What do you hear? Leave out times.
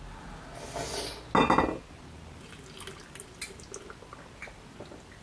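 Hot sugar syrup poured from a stainless steel saucepan into glass canning jars of peach slices, with a soft trickle and drips and clinks of metal and glass.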